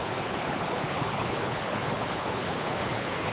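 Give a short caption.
Waterfall cascading over sloping bedrock.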